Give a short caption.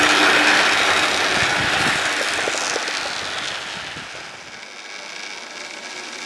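Städeli surface ski lift heard from a rider.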